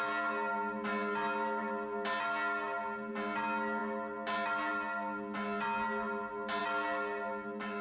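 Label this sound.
church bell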